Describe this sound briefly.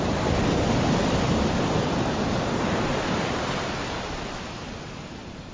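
Ocean surf.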